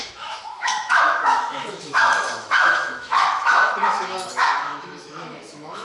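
A dog barking repeatedly: about seven sharp barks, half a second to a second apart, stopping about five seconds in.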